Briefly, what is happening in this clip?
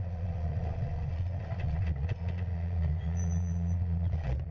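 Bobcat skid-steer loader's diesel engine running steadily under load, heard from inside the cab, its pitch wavering a little as it works. Scattered knocks and clicks come through as the bucket pushes snow.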